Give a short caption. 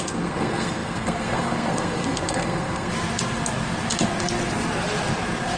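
Scattered light clicks and taps as a disassembled Huawei Honor 8 smartphone's small parts are handled and pressed into place, about nine in all.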